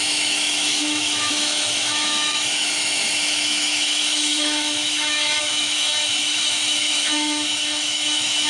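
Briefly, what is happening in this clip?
CNC router spindle running steadily with a constant tone while its V-bit cuts a carved pattern into a wooden board.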